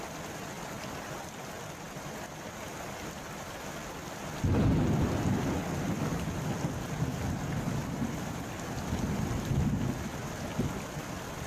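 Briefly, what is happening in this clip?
Steady rain pattering on a pond's surface.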